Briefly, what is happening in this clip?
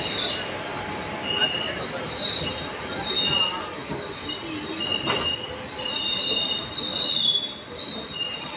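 Passenger train coaches rolling past close by, with a steady rumble of wheels on rail.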